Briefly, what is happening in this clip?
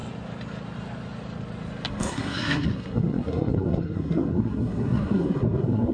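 A steady low engine hum, like a motor idling.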